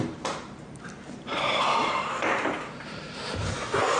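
Red plastic cups being handled on a felt pool table: a few light knocks and plastic clatter, the loudest about two and a half seconds in, with a short scraping sound just before it.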